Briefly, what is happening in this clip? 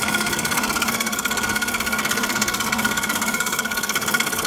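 Scroll saw running, its blade moving up and down very fast as it cuts a thin workpiece fed along a marked line: a steady, rapid mechanical chatter with a high whine.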